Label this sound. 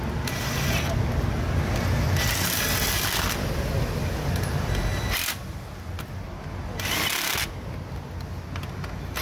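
cordless drill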